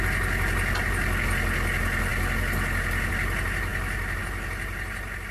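Humvee's diesel V8 engine idling steadily, with a low even rumble that fades out near the end.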